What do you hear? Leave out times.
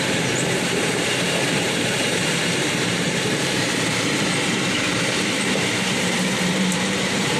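Diesel engine of a Kobelco hydraulic excavator running over the steady rush of a shallow river, with a few sharp knocks as stones drop into a dump truck's steel bed.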